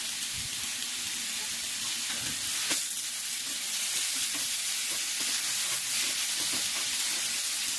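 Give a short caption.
Sliced luffa sizzling in a small pan on a gas burner while a silicone spatula stirs it, a steady frying hiss.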